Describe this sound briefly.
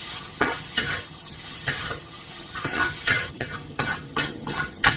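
Pad thai noodles, shrimp and bean sprouts sizzling in a large black wok while two wooden spatulas toss and scrape them in quick, irregular strokes against the pan.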